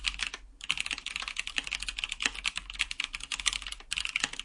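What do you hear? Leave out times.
Continuous typing on mechanical keyboards.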